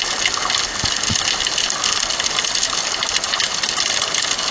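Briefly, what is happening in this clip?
Underwater ambience heard from a submerged camera: a steady, faint, fine crackle of many small clicks with a wash of moving water.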